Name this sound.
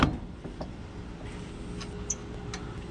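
impact wrench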